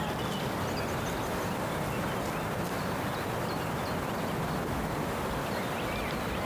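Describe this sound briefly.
Steady outdoor background hiss in a sheep field, with scattered faint short high chirps.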